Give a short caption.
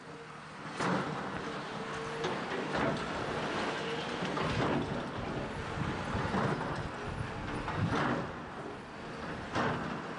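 Caterpillar excavator demolishing a building.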